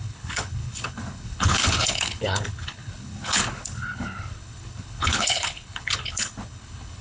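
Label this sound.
kick-starter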